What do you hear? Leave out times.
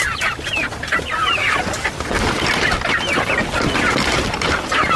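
A flock of young chickens clucking, many short calls overlapping without pause.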